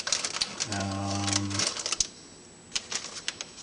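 Plastic model-kit parts and their clear plastic bags rattling, clicking and crinkling as a hand rummages through the cardboard kit box.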